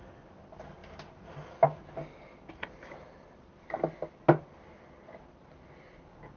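A few short knocks and clatters of household objects being handled and set down on a table. The loudest come about two seconds in and again in a quick cluster around four to four and a half seconds in.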